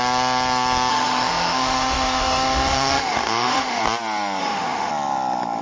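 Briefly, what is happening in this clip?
Two-stroke chainsaw ripping lengthwise through a mahogany log, running steadily at high revs under load.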